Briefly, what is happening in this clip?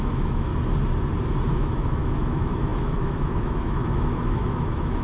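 Steady driving noise from a BMW 220d xDrive Gran Coupe's four-cylinder diesel and its tyres on the road, a constant low rumble.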